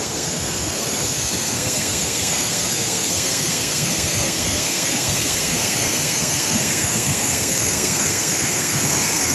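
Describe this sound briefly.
River rapids rushing over rock boulders.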